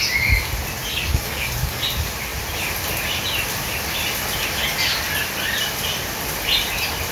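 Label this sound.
bird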